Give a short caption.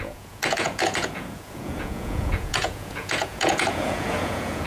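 Typing on the IBM PC Convertible's built-in keyboard: a string of irregularly spaced key clicks as a command to print the text file is keyed in.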